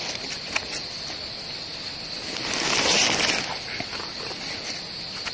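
A steady, high insect drone, with a crackling rustle of dry leaf litter about three seconds in as a hand digs a mushroom out of the forest floor.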